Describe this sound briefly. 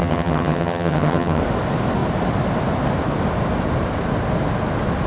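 Ocean surf washing onto the beach with a steady, even rush and no breaks.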